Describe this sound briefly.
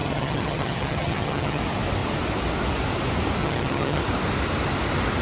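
Akerselva river rushing over rapids and a small waterfall: a loud, steady rush of falling water.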